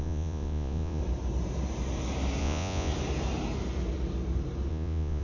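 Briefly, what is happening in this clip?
Car driving slowly on a paved street, its engine and tyre rumble steady and low.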